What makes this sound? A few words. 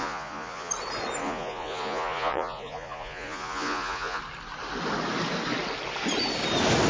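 water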